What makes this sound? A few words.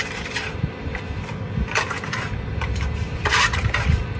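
trowel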